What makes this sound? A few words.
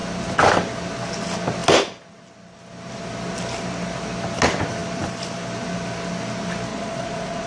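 slime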